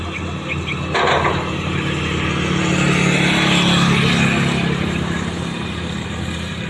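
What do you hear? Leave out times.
Road traffic: motor vehicle engines, likely motorcycles, passing on the road.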